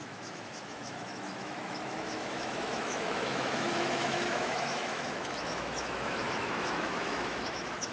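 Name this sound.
traffic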